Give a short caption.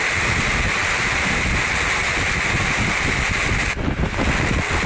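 Loud wind rush on the microphone of a camera riding on a Renault Mégane RS 250 Cup driven at speed on track.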